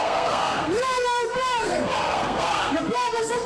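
A woman shouting long, drawn-out protest calls into a hand microphone, very loud and distorted, with a crowd's voices between her calls.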